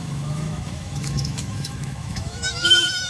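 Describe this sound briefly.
Kid goats bleating.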